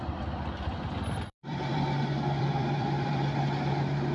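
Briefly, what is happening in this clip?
Tracked rice combine harvester's engine running steadily as the machine crawls along a dirt track.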